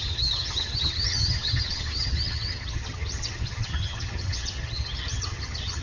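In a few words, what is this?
chirping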